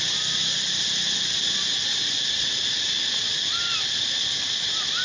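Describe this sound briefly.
A steady high insect drone of forest cicadas or crickets.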